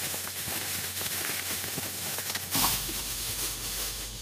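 Bubble wrap crinkling and rustling faintly as hands handle and unwrap a phone, with one louder rustle about three seconds in.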